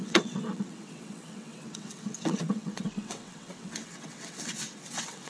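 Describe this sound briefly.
A few light plastic clicks and taps as the spring-loaded cover of a pickup bed's 120-volt outlet is flipped open and let snap shut, over a low steady background hum.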